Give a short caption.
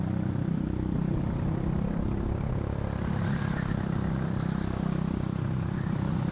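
Techspeed P1000 rental kart engine at racing speed, its revs rising and falling with the corners, mixed with wind rush on the helmet-mounted camera.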